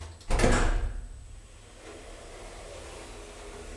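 Old KONE hydraulic elevator's door shutting with one loud thud about half a second in. A steady low hum follows.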